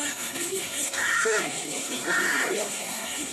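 Water from a hose spraying onto an elephant as it is bathed, under men's voices, with two short harsh calls about a second apart near the middle.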